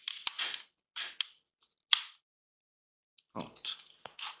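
Plastic pry spatulas scraping and clicking against the tachometer needle hub of a Citroën C3 Aircross instrument cluster as the needle is levered off its spindle. Short scraping rasps with several sharp clicks.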